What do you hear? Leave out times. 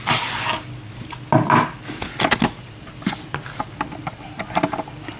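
Handling clatter of a small brass lock cylinder and tools.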